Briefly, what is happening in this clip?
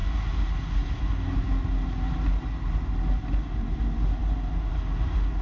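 Personal watercraft engine running at speed over water, with heavy wind rush on the microphone.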